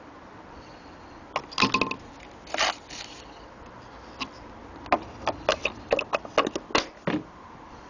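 Handling noises in the wooden accessory compartment of an antique Singer sewing machine case: small metal attachments clicking and rattling against each other and the wood. There is a cluster of clicks about two seconds in, a short scrape just after, then a quick run of sharp clicks and rattles between about five and seven and a half seconds.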